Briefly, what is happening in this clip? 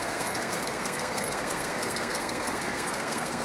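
910SK II terry towel rapier loom running at speed: a steady, fast mechanical clatter of the reed beating up and the rapiers inserting the weft.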